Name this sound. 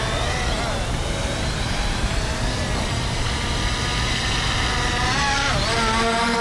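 drone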